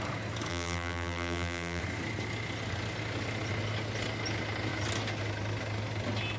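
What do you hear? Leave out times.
Diesel engines of a JCB 3DX backhoe loader and farm tractors running steadily with a low, even hum, with a few faint clanks.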